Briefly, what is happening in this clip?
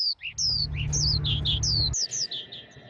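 Fish sizzling and crackling on the rack of a kitchen fish-grill drawer.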